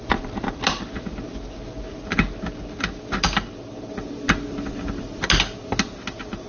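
Irregular small clicks and taps of a screwdriver working loose one of the small screws that hold the Telechron clock motor to a NuTone door chime base's circuit board, with a few sharper clicks among them.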